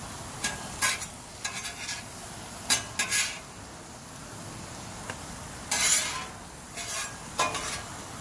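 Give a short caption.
Food sizzling on a Blackstone flat-top griddle, with a metal spatula scraping and clacking against the steel cooktop in short, irregular strokes.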